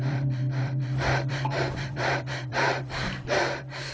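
A man breathing hard in quick, short gasps, several a second, over a low steady hum.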